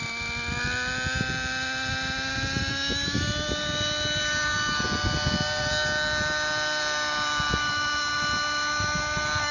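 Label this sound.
RC helicopter engine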